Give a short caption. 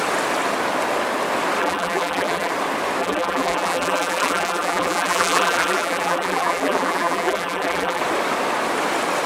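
Ocean waves breaking on a sandy beach.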